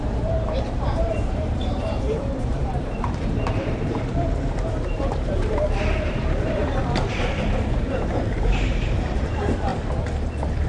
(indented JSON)
{
  "title": "London, UK - Outside Dalston Kingsland station, 18 June 2016",
  "date": "2016-06-18 15:15:00",
  "latitude": "51.55",
  "longitude": "-0.08",
  "altitude": "22",
  "timezone": "Europe/London"
}